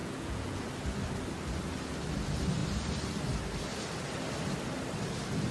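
Steady hiss of heavy rain falling, with low rumbles of thunder underneath.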